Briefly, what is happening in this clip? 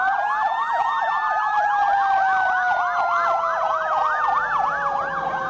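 Loud fire apparatus sirens.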